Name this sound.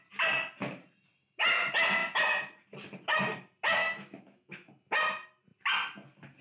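dog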